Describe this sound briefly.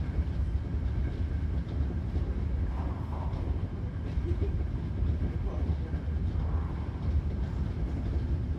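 Hankyu Kobe Line train running, heard from inside the passenger car: a steady low rumble of wheels and running gear.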